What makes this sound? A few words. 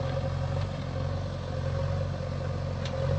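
diesel engine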